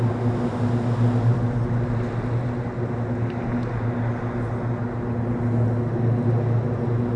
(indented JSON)
{
  "title": "Cullercoats, Sea waves and air flow through found open plastic pipe",
  "date": "2010-01-14 12:31:00",
  "description": "Sea waves and air flow through found open plastic pipe",
  "latitude": "55.02",
  "longitude": "-1.42",
  "altitude": "14",
  "timezone": "Europe/London"
}